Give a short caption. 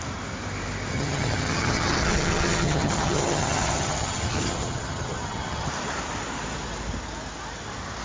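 Road traffic passing close by: vehicles swell up and fade away several times.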